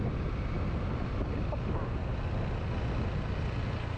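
Yamaha Aerox 155 scooter's single-cylinder engine running steadily while riding, with wind rushing over the bike-mounted microphone as a steady low rumble.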